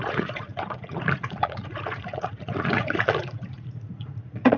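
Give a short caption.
Dishes being washed by hand in a basin: water splashing and sloshing in irregular bursts.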